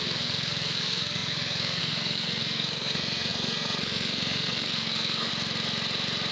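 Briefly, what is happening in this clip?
The 6 HP Tecumseh H-60 single-cylinder engine of a 1967 Wheel Horse Lawn Ranger runs steadily under load, driving a 32 inch STR-324 snowthrower through shallow snow. A steady high hiss runs over the engine throughout.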